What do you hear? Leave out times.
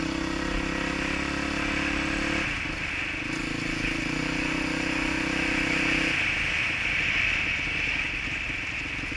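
Dirt bike engine under the rider, revving up and dropping back again and again as the throttle and gears change on a dirt trail. There is a steady rushing noise of wind and ground throughout.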